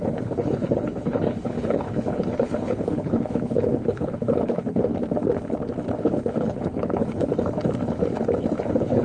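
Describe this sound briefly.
Liquid bubbling continuously and lightly: a dense, steady patter of small bubbles that holds an even level throughout.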